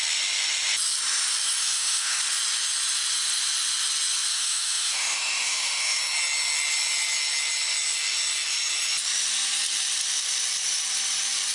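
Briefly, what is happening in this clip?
Electric angle grinder with an abrasive disc grinding rust and steel off old rusty pincers: a steady, loud grinding noise over the motor's low hum.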